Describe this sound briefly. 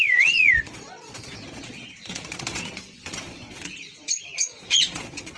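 A group of caged parrots, green parakeets and yellow-orange sun conures, calling with shrill squawks and chirps, some in quick wavering runs of notes, with wing flapping between the calls.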